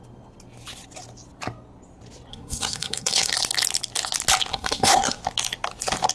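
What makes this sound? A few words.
card pack wrapper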